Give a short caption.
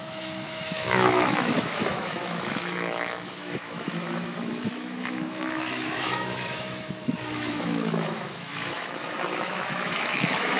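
Mikado Logo XXtreme 800 electric RC helicopter in flight: the thrum of its rotor blades with a steady high whine over it, swelling and fading as the helicopter swings back and forth.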